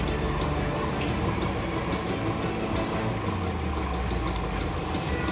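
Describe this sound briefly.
Metal-turning lathe running steadily, its chuck spinning a wheel hub held for turning.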